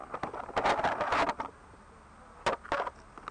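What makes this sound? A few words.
camera microphone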